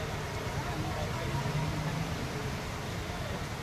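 Heavy rain pouring and floodwater running through a street, a steady rushing hiss, with people's voices talking under it. A low hum swells briefly near the middle.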